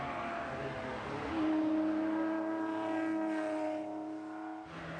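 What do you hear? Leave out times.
Hill-climb racing car engine at full throttle, pulling up through the gears.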